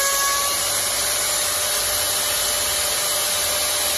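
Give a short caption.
Bosch electric angle grinder running free with no load, a steady whirr.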